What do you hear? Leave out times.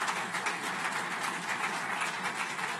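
Audience applauding.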